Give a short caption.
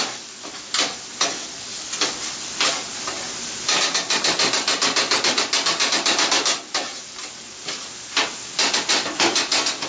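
Two metal spatulas chopping and scraping on a hot flat-top griddle, rapid sharp clacks in quick runs with short pauses, as scrambled eggs are chopped into fried rice. Food sizzles steadily underneath.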